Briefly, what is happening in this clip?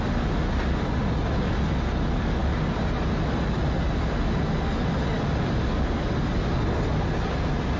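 Loud, steady drone of a ship's running main engine and machinery, heard in the steering gear room, with a deep low rumble and no breaks.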